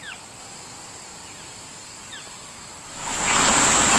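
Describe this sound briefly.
A dog lapping water from a bowl, quick wet laps, over a steady high insect drone.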